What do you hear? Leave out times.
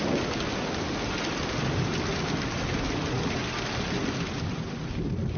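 Mount Marapi erupting.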